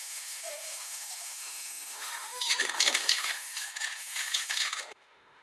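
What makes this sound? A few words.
spray can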